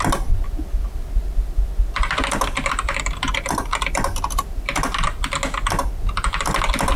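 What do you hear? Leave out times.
Rapid typing on a computer keyboard.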